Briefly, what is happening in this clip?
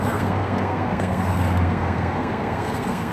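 Steady rumble of road traffic in the background.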